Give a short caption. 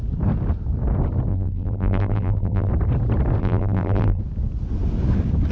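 Wind rumbling on the microphone as a splitboard rides down snow.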